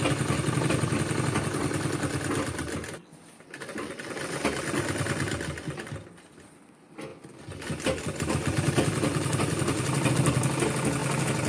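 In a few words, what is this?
sewing machine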